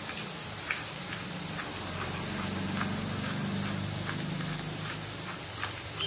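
Scrambled egg and chopped vegetables frying in oil in a nonstick pan: a steady sizzle with scattered small pops and crackles.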